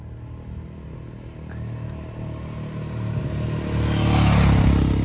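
Royal Enfield Himalayan motorcycle's single-cylinder engine running as the bike rides toward the listener, growing louder and loudest about four and a half seconds in.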